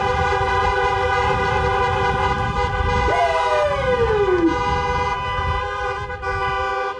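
Many MINI car horns honking together in one sustained, chord-like blare, with a tone sliding down in pitch about three seconds in; the sound fades out in the last second.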